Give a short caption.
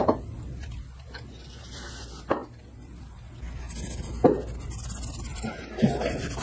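Workshop handling sounds.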